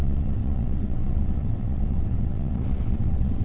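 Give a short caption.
Steady low rumble of a car's running engine heard from inside the cabin, even and unchanging throughout.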